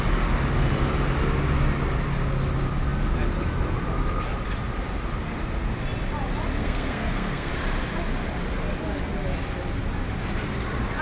Erling Rd., Xiaogang Dist. - on the Road
Traffic Sound, Traditional Market